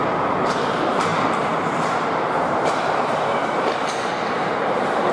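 Steady din of an ice hockey game in a rink, a continuous wash of noise with a few faint sharp clacks scattered through it.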